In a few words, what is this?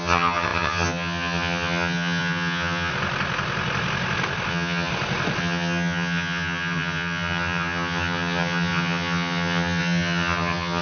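truck engine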